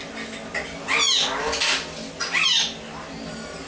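An animal calls twice, each call sweeping downward in pitch, with a short hiss-like burst between the two calls.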